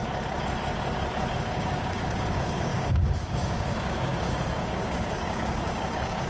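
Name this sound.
wheel loader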